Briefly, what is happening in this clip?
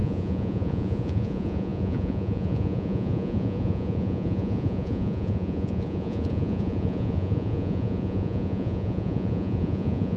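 Airbus A320-232 cabin noise during landing: a steady low rumble of its IAE V2500 engines and rushing air, with a faint steady hum above it.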